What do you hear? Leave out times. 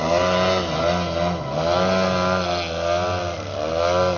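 Large-scale radio-controlled aerobatic model plane's engine and propeller, the pitch swinging up and down over and over as the throttle is worked while the plane hangs in a hover just above the ground.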